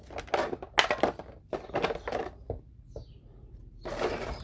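Thin plastic bag crinkling and rustling in several irregular bursts as a figurine and its base are pulled out of it.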